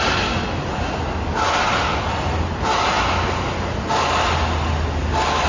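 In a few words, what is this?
breathing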